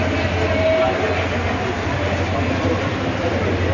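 Busy communal dining hall ambience: a steady low rumble with the chatter of many people.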